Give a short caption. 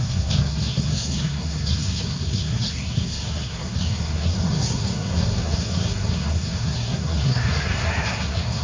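Outdoor ambience.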